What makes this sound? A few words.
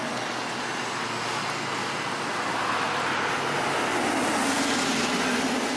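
road traffic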